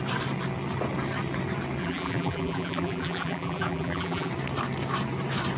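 Black felt-tip marker writing words on a sheet of paper: faint, short scratchy strokes one after another, over a steady low hum.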